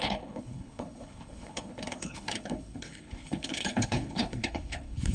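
Ratchet and spanner clicking in irregular runs of short metallic ticks as the leaf-spring shackle bolts are tightened.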